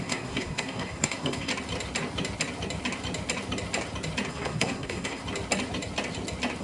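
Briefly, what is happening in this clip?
A hand-operated bat-rolling machine pressing the barrel of a composite baseball bat between its rollers as the bat is worked back and forth, giving a steady run of quick small clicks and ticks.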